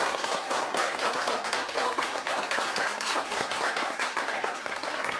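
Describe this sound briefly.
Small indoor audience applauding.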